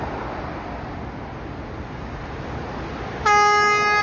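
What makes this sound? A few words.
train horn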